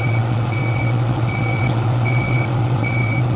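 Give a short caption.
Rice combine harvester's diesel engine running steadily and loud.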